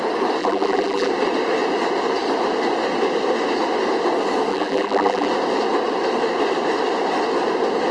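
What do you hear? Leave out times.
New York City Subway trains running through the station: a steady, loud rolling rumble of steel wheels on rail that holds throughout as cars pass along the platform.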